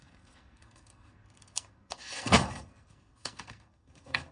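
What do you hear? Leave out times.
Frozen gyoza being set down one by one in a nonstick frying pan: a string of irregular hard taps and clicks.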